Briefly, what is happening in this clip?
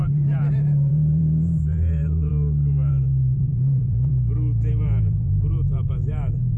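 Chevette's engine heard from inside the cabin while the car is being driven, revving up and dropping back again and again through the gears.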